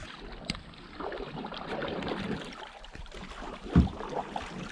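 Canoe being paddled: paddle strokes dipping and splashing in calm water, with a low wind rumble on the microphone. A single sharp knock about four seconds in.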